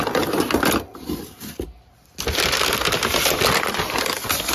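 Handling noise of a phone rubbing against a jacket sleeve and hand: dense rustling and crackling with knocks, dropping to a short lull about two seconds in before starting up again.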